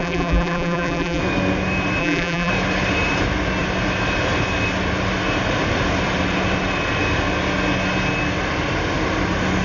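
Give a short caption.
Large Liebherr R974 hydraulic crawler excavator working: its diesel engine runs steadily under load as it digs, swings and dumps dirt into a Caterpillar 769D haul truck. A steady high whine runs throughout, and a lower hum comes and goes.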